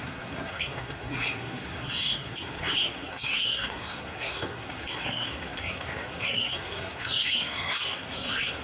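A mixed flock of feeding birds, rainbow lorikeets among them, giving many short chirps and squawks, thickest in two busy bursts in the middle and near the end. A faint low hum sits under the first half.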